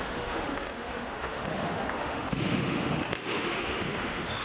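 Table tennis rally: the ball clicks off the rackets and the table several times.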